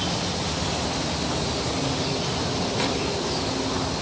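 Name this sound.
outdoor ambience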